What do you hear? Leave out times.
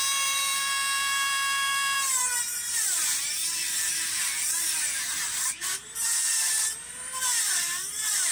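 Handheld grinding tool with a cutting wheel running at a steady high whine.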